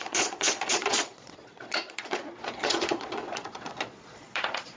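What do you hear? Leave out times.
Plastic parts of a Canon MP470 inkjet printer clicking like a ratchet as they are worked by hand.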